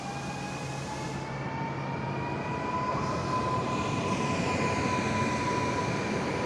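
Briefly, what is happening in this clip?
ED78 electric multiple unit running.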